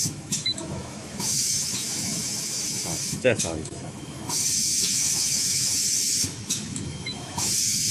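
Hissing blasts of air from a paper-tube inkjet printing machine, each lasting about two seconds and coming round about every three seconds as the machine cycles.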